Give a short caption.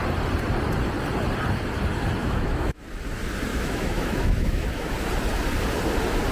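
Surf washing on the shore under steady wind buffeting the microphone.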